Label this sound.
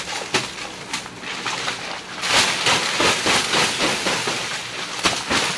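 hammer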